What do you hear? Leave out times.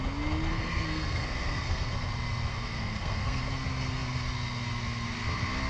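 Motorcycle engine running under way, its note rising and falling with the throttle and dropping sharply a few times, over a heavy rush of wind.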